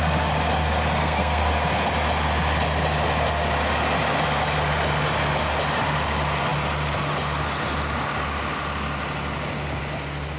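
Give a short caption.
KiHa 40-series diesel railcar running past with its engine drumming low and steady.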